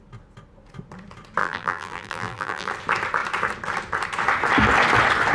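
Audience applauding. It starts about one and a half seconds in after near silence and builds to its loudest near the end.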